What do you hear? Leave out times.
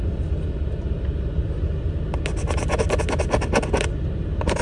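A coin scraping the silver coating off a lottery scratch-off ticket in fast strokes.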